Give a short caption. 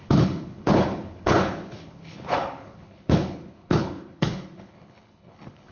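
A cushion and wicker chair being handled on a wooden stage.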